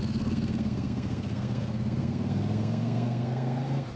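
KTM 1190 RC8's V-twin engine running close by, its pitch climbing as the bike accelerates. About four seconds in the sound drops suddenly to a quieter motorcycle engine.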